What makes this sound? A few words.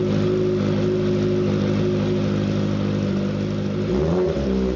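motorcycle engine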